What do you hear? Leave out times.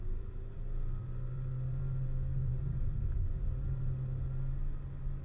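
Nissan Pathfinder's engine and drivetrain rumbling from inside the cab as it drives over soft sand dunes.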